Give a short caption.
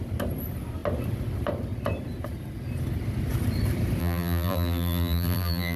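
Cleaver chopping grilled meat on a round chopping block.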